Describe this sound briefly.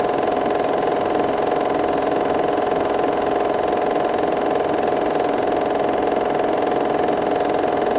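8mm film projector running: a steady, even mechanical whir.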